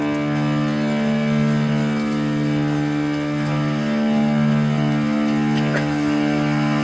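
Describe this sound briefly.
Cello bowed in long sustained notes.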